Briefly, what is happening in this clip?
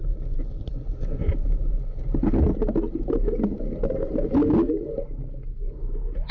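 Water sloshing and gurgling close to the microphone, with irregular surges and sharp knocks and scrapes over a steady low hum.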